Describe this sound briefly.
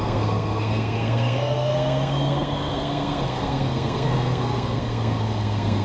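Suzuki GS650G Katana's air-cooled inline-four engine running while the motorcycle is ridden at low speed in traffic.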